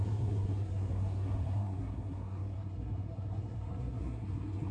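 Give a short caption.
Turbocharged LS V8 idling steadily with a deep, even rumble.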